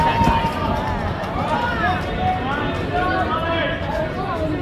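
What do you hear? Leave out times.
Indistinct chatter and calls from several people at once over a steady background din, with no single voice standing out.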